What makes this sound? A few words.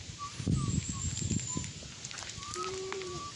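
bird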